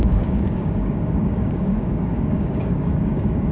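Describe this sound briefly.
Steady cabin noise inside a Boeing 737-800 taxiing, its CFM56 engines at low thrust giving a constant low hum over the rumble of the wheels rolling, with a few faint ticks and rattles.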